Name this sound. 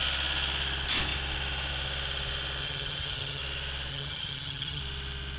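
diesel engine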